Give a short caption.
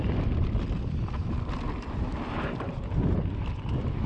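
Wind buffeting the microphone over the rolling noise of a mountain bike riding down a dirt trail, with many small knocks and rattles from the bike.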